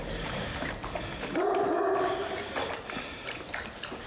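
A dog gives one short, drawn-out call about one and a half seconds in, with faint scuffling around it.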